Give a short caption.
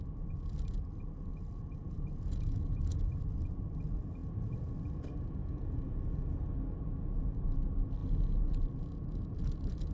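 Car driving on town streets, heard from inside the cabin: a steady low road and engine rumble.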